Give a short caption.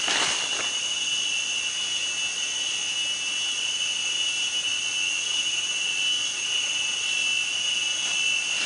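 Steady, high-pitched droning of forest insects, unbroken throughout.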